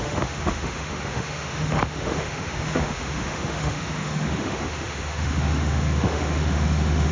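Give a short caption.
Motorboat's wake churning and rushing behind the stern, with wind buffeting the microphone in frequent gusts.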